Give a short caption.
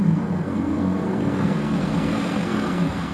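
A steady low machine hum that wavers slightly.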